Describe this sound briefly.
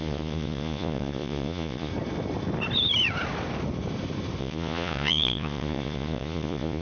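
Wind buffeting the microphone of a moving motorcycle, a steady rushing noise with road noise underneath.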